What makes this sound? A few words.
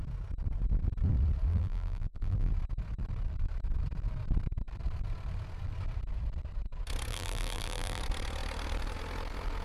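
tractor engine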